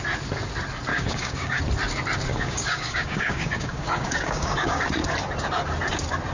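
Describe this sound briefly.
Australian Terrier panting, with scattered light clicks and taps throughout.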